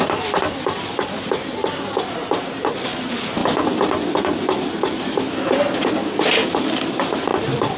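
Knife chopping on a cutting board, in a quick even rhythm of about three to four strokes a second that gets a little faster partway through.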